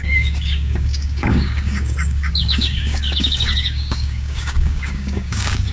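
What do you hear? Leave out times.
Small birds sing two short, rapid high trills.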